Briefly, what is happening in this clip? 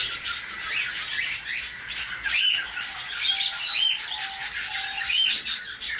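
Sun conure pair chirping and chattering nonstop during mating, with a steady run of short repeated notes beneath rapid high chirps.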